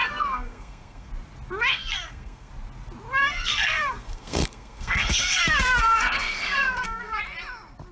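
Ginger cat meowing again and again: several short meows, then a long, wavering, drawn-out meow in the second half.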